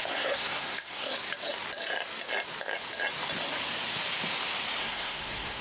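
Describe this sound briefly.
Grated carrot and onion frying in oil in a cast-iron pan, with a spoon scraping and clinking against the pan.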